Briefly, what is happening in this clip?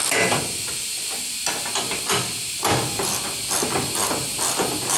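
Irregular metal clicks, clinks and knocks as a hood hinge and its hardware are handled and fitted at the cowl of a 1970 Plymouth AAR 'Cuda body, over a steady hiss.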